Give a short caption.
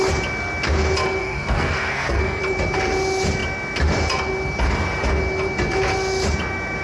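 Hang tag box stripping machine at work.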